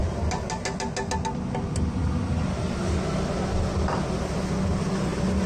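A plastic spice jar tapped about seven times in quick succession against a large aluminium cooking pot to knock out chilli powder, then a metal ladle knocking once against the pot, over a steady low hum.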